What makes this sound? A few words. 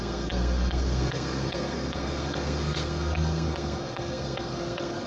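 leak detector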